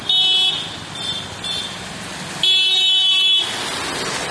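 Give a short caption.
Road traffic on a rain-wet city road, a steady wash of noise, with car horns honking over it.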